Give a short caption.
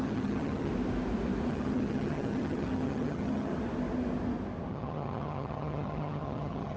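Madrid Metro train pulling out of an underground station, a steady motor hum over the rumble of the cars as it goes past.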